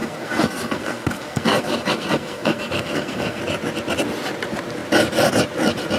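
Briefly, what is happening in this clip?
Medium nib of a Waterman fountain pen, turned upside down for reverse writing, scratching faintly and irregularly across lined paper as a sentence is written, stroke by stroke.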